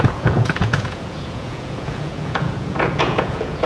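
Light clicks and knocks of a gloved hand starting bolts into the radiator fan shroud. A quick run of clicks comes at the start, and another cluster about two and a half seconds in.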